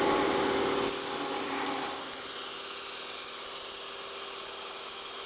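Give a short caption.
Automatic foil cutting and separation machine with pneumatic heads running: a steady hum with a constant tone under a broad hiss of air.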